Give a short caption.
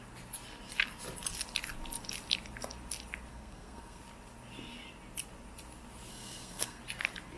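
Close-up chewing and biting of soft, sticky cloud bread, with scattered small mouth clicks.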